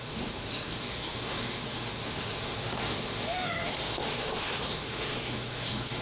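A cat gives one short, faint meow about three and a half seconds in, over a steady high-pitched hiss, with a few light knocks from the camera being handled.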